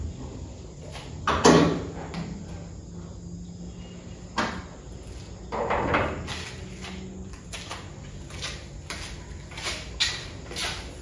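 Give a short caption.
Car bonnet being released and lifted by hand: a series of metallic clicks and knocks.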